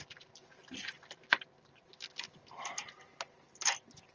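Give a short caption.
A mother cat and her kittens chewing soft cat food from a plate: faint, irregular wet clicks and smacks.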